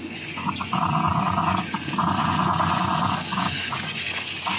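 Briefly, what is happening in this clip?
Animal calls.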